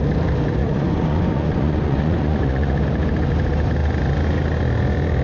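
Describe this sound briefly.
Several two-stroke racing kart engines idling together, the pitch wavering up and down as drivers blip their throttles.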